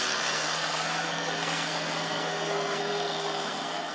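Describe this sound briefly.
Komatsu mini excavator's diesel engine running steadily as it digs. It is louder.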